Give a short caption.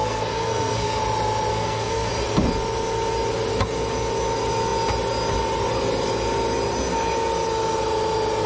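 Electric motor of a sink drain-cleaning setup running steadily with a constant whine and low hum, with a few short knocks from the shaft or pipe.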